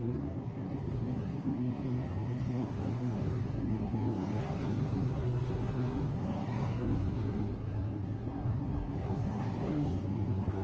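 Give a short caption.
A field of dirt late model race cars racing around a dirt oval, several engines running at once, with cars passing close one after another.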